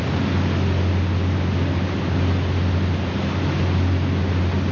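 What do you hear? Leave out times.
A harbour ferry's engines run with a steady low drone, under the rushing noise of the churning propeller wake behind the stern.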